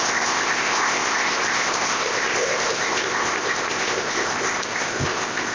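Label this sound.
audience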